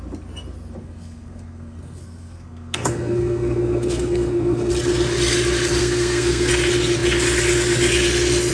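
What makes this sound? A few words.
drill press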